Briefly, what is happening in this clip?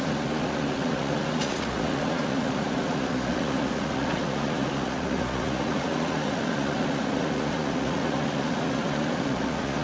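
Diesel engine of a JCB backhoe loader running at a steady, even speed while the backhoe loads soil into a tractor trolley.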